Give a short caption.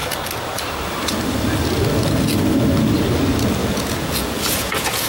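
A knife blade whittling a hardwood handle.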